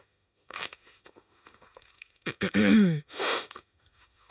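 Pages of a hardcover book being turned and handled: a few short, crisp paper rustles, the loudest a little past the middle.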